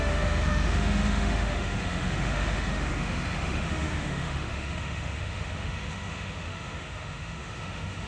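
Dump truck engine running steadily to power the tipper hoist as the loaded bed rises and tips out rock and soil; the engine is loudest at first and eases off gradually.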